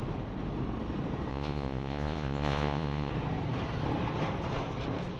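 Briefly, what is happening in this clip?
Motorcycle engine running at low speed, a steady low rumble, with brief voices of people passing in the street now and then.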